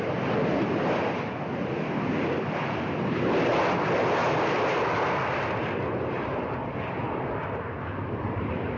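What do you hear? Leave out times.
McDonnell Douglas MD-83's two rear-mounted Pratt & Whitney JT8D turbofans spooling up for takeoff.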